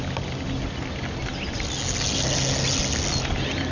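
Spinning fishing reel whirring while a hooked fish is fought on a bent rod: briefly at the start, then again for nearly two seconds in the middle, over a steady low hum.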